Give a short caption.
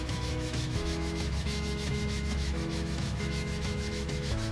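Fine-grit sandpaper rubbed by hand in quick, continuous strokes over the wooden end of a cane, thinning it so a metal ferrule will fit.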